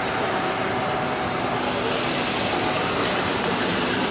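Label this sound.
cat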